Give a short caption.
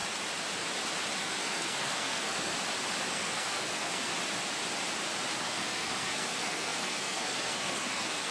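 Steady rush of runoff from a heavy downpour cascading down concrete steps and flowing across a flooded floor.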